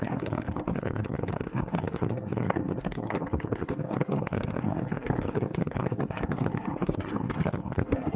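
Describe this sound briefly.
Wind buffeting the microphone of a bicycle-carried action camera while riding a cyclocross course, under a constant rattle of sharp knocks and clicks from the bike on rough ground.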